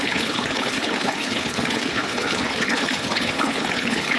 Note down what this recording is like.
Der Klang eines kleinen Bachs, der parallel zu dem früheren Schienenweg liegt, der nun zu einem asphaltierten Fahrradweg umgenutzt wurde. Das Wasser des Bachs stammt aus dem Ablauf des nahe liegenden ehemaligen Eisenbahntunnels. The sound of a small stream flowing parallel to the former railway tracks, that are now asphalted and used as a bicycle trail. The water of the stream exits from an former railway tunnel nearby.